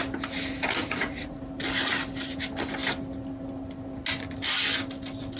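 Freshly sharpened Mora Companion 860 carbon-steel knife slicing into a hand-held sheet of paper in a string of short scratchy cuts, about seven strokes with a sharp one near four and a half seconds in. This is a paper test of the edge, which cuts cleanly because the blade is sharp. A faint steady hum lies underneath.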